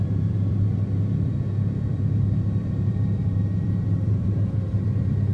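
Steady low rumble with a faint high whine inside the cabin of a McDonnell Douglas MD-80: its rear-mounted Pratt & Whitney JT8D jet engines running at idle after startup.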